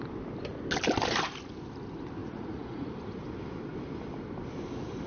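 A short splash of water about a second in, over a steady low background noise.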